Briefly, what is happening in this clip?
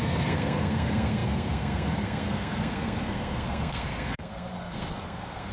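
City buses and a tram passing on the street.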